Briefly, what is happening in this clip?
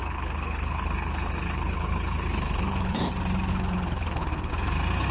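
Farmtrac 45 tractor's diesel engine running steadily with a deep low hum, which briefly drops off a few times.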